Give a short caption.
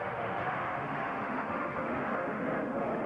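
Steady roar of a low formation flypast of Navy jets, an F-14 Tomcat and an F/A-18 Hornet, flying with a piston-engined F4U Corsair.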